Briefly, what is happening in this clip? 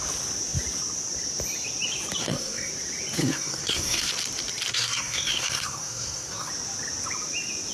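Steady high-pitched insect drone, with handling noise over it.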